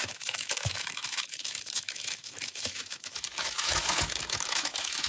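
Thin white paper wrapping being peeled open and unfolded by hand: a continuous crinkling and rustling with small tearing sounds, louder about three and a half seconds in.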